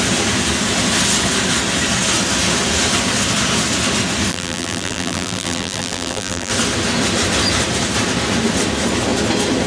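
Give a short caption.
Freight train cars rolling steadily past: steel wheels on the rails making a continuous rumble with a clickety-clack over the rail joints.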